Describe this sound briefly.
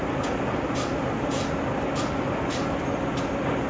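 GE B23-7 diesel-electric locomotive's 12-cylinder FDL engine idling steadily after start-up: an even low running note with a steady hum and regular sharp ticks.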